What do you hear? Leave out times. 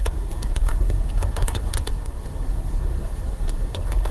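Typing on a computer keyboard.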